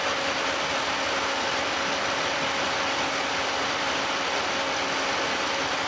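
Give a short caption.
Turbocharged Jeep Wrangler TJ engine idling steadily with the hood open. The engine has a misfire that the trouble codes put on cylinder four.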